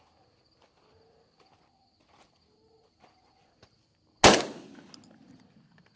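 A single shotgun shot about four seconds in, its report trailing off over about a second.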